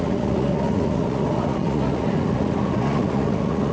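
MTR Tung Chung line K-train running along the track, heard from inside the car: a steady rumble of wheels and running gear with a faint steady hum over it.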